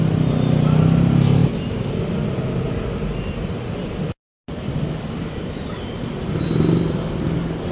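Street traffic: a motor vehicle's engine running close by with a low, steady hum that cuts off abruptly about a second in, then a general traffic haze with another engine swelling briefly near the end. A brief dropout to total silence falls about halfway through.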